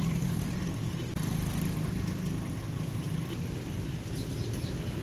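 Steady low rumble of street traffic, with no distinct single event.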